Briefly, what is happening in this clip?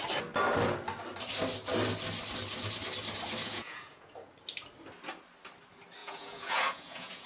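Rusty iron axe head being scrubbed with a brush in a stainless steel sink, fast even back-and-forth strokes in two long spells, cleaning off the sludge left by electrolysis rust removal. Two sharp knocks come before the scrubbing.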